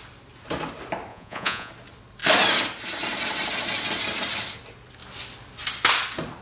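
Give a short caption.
Cordless drill with a socket spinning out two 10 mm bolts from the plastic wheel-well covering piece.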